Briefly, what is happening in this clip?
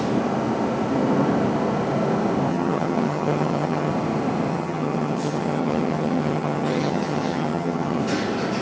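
A New York City Subway 1 train running on the rails: a steady rumble of wheels on track.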